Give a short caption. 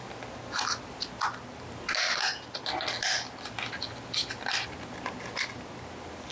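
Small paper packet being crinkled and torn open, with scattered light crackles and clicks.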